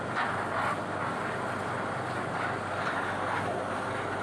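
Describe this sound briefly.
Steady drone of machinery at a cement paver-block works, with a constant low hum, and frequent knocks and clatter of plastic moulds and concrete blocks being handled.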